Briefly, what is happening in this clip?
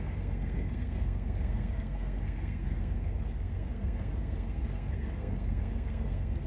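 Steady low rumble of Sailing Yacht A's machinery as the giant yacht manoeuvres slowly under power in the harbour.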